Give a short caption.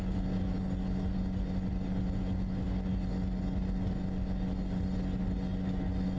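Steady drone of a car cruising at highway speed, heard from inside the cabin: a constant low engine hum over the rumble of tyres on the road.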